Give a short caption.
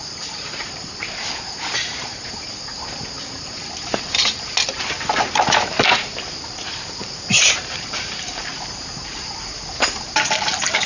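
A steady high insect trill with a few scattered clicks.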